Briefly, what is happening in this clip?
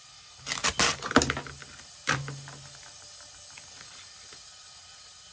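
Clear plastic and paper craft sheets crinkling and rustling as they are handled.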